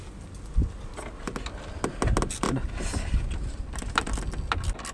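Scattered metallic clicks and scrapes of a hand tool working the alternator's adjusting bolt as the engine's drive belt is tightened to cure its squeal.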